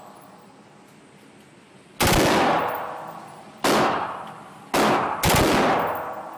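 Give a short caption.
M4 carbine (5.56 mm) firing six short bursts, each with a long echoing decay off the walls of the indoor range.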